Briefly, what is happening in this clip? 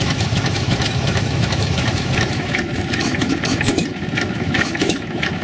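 Antique flywheel stationary gas engine running steadily with a rapid clatter while driving a water pump.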